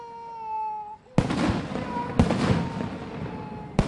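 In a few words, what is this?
fireworks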